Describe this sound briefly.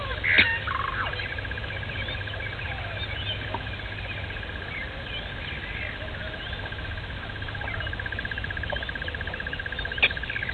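Wild birds giving short, sharp calls in clusters, over a steady high drone and a low rumble.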